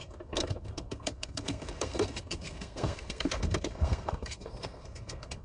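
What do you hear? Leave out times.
A fish flopping and slapping on the boat deck: a quick, irregular run of knocks and taps.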